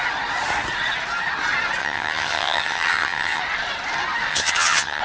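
A large flock of snow geese with sandhill cranes mixed in, calling in a dense, unbroken chorus. About four and a half seconds in, a short run of sharp clicks sounds over it.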